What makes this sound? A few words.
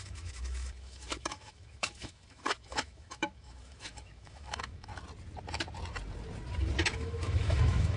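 floor tile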